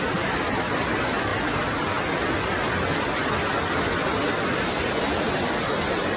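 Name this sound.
floodwater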